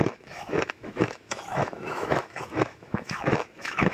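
A person biting and chewing a crumbly purple cake close to the microphone, crunching about three times a second.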